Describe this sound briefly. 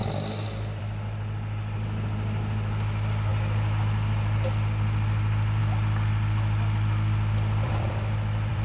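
Engine of a ground vehicle running steadily with a low, even hum.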